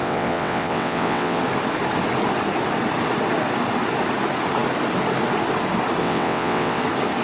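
Small rocky forest stream running steadily over little cascades, an even rush of water.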